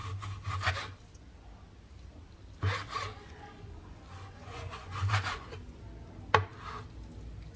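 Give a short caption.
Kitchen knife slicing raw buffalo meat on a plastic cutting board.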